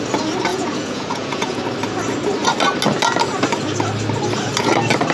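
A utensil scraping and tapping against the metal inner pot of a rice cooker as fat is spread to grease it: scattered light clicks, with two sharper knocks about two and a half seconds in and a quick run of clicks near the end.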